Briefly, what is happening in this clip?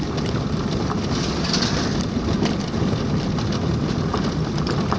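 Vehicle driving along an unpaved dirt road: a steady rumble of tyres and engine heard from inside, with occasional knocks and rattles from bumps in the surface.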